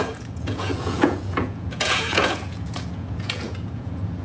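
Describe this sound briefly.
Parts of a flat-pack printer cart, its shelf panels and legs, knocking and clattering together as they are moved around by hand. Scattered clicks and knocks.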